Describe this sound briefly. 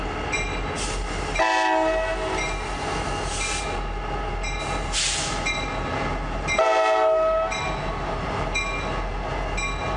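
Norfolk Southern diesel locomotives on a ballast train passing close by and sounding the horn.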